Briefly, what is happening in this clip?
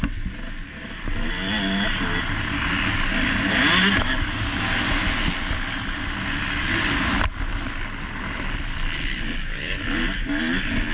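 Motocross bike engine racing hard, heard from on the bike, its pitch rising and falling again and again as the throttle opens and closes through the gears.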